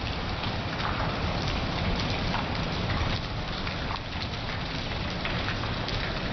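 Heavy rain falling steadily, with scattered individual drops and drips tapping on hard surfaces.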